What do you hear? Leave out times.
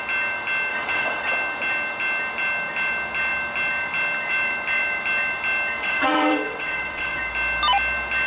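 Level-crossing bell ringing steadily in a fast, even repeat while a West Coast Express commuter train's diesel locomotive approaches with a low rumble.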